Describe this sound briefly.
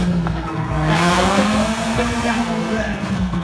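Car engine revving hard while drifting.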